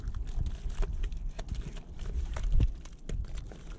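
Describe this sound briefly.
Husky puppy digging in wet mud with its front paws.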